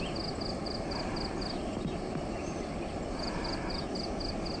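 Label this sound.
insect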